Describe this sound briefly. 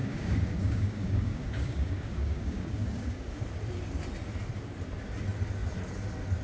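Loaded Herzog freight cars of a CSX train rolling past: a steady low rumble of wheels on rail.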